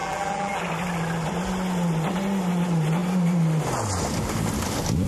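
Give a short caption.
Several rally cars, one after another, accelerating hard on a stage and passing close by. Each engine note climbs, drops at every gear change and falls away as the car goes past.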